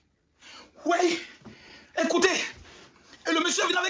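A man's voice in three short, emotional vocal bursts with brief pauses between, the first after a short silence. These are exclamations rather than words the transcript caught.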